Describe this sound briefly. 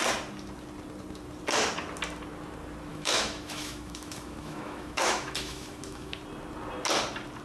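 Green slime being pressed and kneaded flat by hand on a table, giving sharp clicks from trapped air popping.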